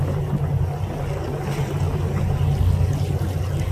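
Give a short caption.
Charter fishing boat's engine running steadily, a low drone under a haze of wind and water noise.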